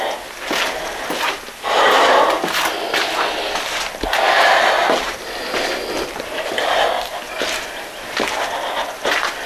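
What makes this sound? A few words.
breathing, footsteps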